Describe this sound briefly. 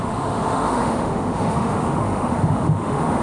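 Road traffic in slow, congested city driving: a steady low rumble of engines and tyres.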